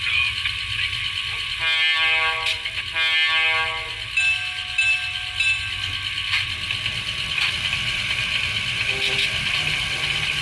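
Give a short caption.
Tsunami TSU-1100 sound decoder in a model Pacific Electric trolley playing through its miniature speaker.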